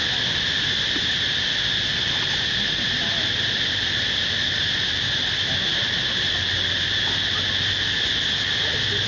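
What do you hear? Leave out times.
Steady chorus of insects in forest, a continuous high-pitched drone in two even bands that does not change.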